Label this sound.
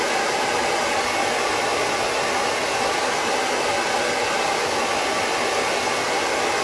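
hair dryer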